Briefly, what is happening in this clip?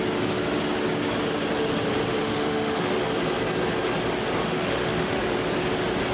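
PP/PET box strapping extrusion line running, its motors and rollers turning: a steady machine hum with a few held tones over an even noise, unchanging throughout.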